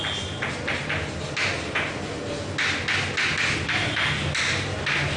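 Chalk writing on a blackboard: a run of short taps and scratches, one per stroke of the letters, a few at first, then quicker and louder from about halfway.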